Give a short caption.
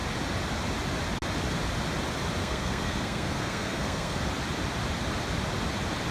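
Large waterfall pouring over a rock ledge into a gorge: a steady, unbroken rush of falling water, full and deep, that holds at one level throughout.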